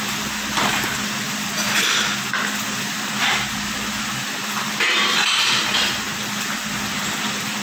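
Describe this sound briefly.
Clattering knocks of kitchenware.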